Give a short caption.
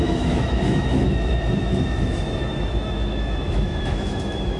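Keikyu electric commuter train heard from inside the car while running: a steady rumble of wheels on rail and body noise.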